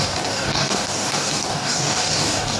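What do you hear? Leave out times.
Puppies' claws clicking and scrabbling as they move about on a wooden floor: scattered, irregular light taps.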